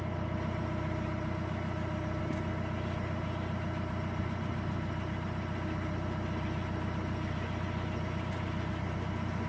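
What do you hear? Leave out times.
Narrowboat's diesel engine running steadily under way.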